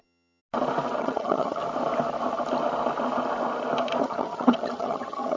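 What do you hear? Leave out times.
Underwater sound picked up by a camera below the surface.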